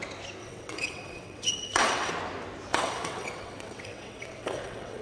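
Badminton rackets striking a shuttlecock in a fast doubles rally: four sharp hits spaced about a second apart, each echoing in a large hall, with short high squeaks of shoes on the court floor between them.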